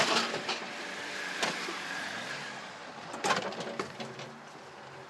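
A car's engine running, with several loud knocks and bangs: a cluster near the start, one at about a second and a half, and another cluster about three and a half seconds in.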